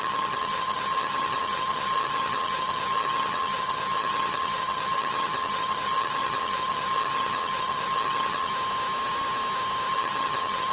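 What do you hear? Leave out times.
A man's scream, an open 'aaah' held on one unchanging high pitch with no breath or break, artificially stretched into one unbroken note.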